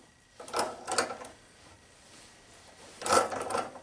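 Steel jaws of a 10-inch pair of Knipex pliers clicking and rattling on a hex bolt head held in a bench vise as they are worked around the bolt: two short bursts of metal clicks, about a second in and again around three seconds in.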